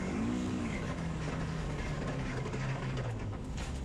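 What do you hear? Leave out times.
Rally car's engine heard from inside the cabin, driven hard on a rally-sprint stage.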